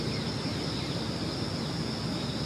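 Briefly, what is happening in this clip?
Outdoor ambience: a steady high-pitched insect drone over a low steady hum.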